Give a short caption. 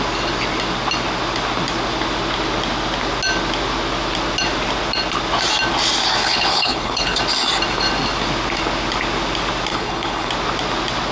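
Wooden chopsticks scraping and clicking against a ceramic rice bowl as oyakodon is shoveled into the mouth, in several short bursts.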